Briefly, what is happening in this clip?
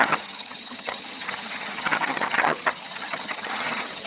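Mountain bike ridden fast over a dirt forest trail: steady tyre and rolling noise with the bike rattling and clicking over roots and bumps.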